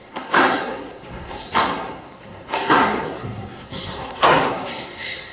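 Squash rally: the ball cracks off the rackets and the court walls about five times, roughly once every second and a half, each hit ringing on in the hall. The loudest comes about four seconds in.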